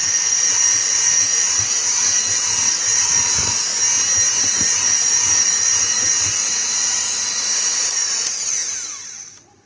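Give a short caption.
Electric hand mixer running steadily with a high whine, its beaters churning thick butter-based cookie dough in a plastic bowl.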